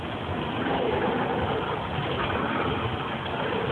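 Car cabin noise while driving on a snow-covered road: a steady low rumble of engine and tyres.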